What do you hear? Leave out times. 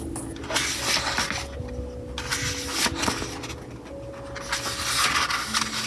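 Pages of a thick photobook being flipped by hand: soft paper rustling and the light slap and click of pages turning over, several times.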